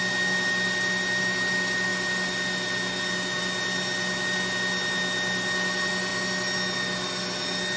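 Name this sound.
stand mixer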